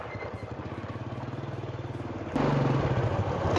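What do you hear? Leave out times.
Honda Supra motorcycle's small single-cylinder four-stroke engine running as it is ridden slowly.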